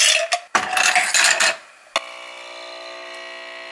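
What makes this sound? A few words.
kitchen sounds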